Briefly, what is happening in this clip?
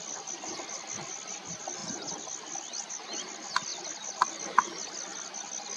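Steady, high-pitched, fast-pulsing chirr of insects, with thin whistled bird notes and scattered short sharp calls from a large flock of waterbirds.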